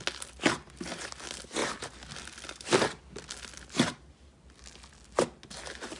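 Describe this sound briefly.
Fluffy blue butter-texture slime being squeezed, kneaded and folded by hand, with squishing and a constant, irregular crackle of sharp pops as air pockets in the inflated slime burst.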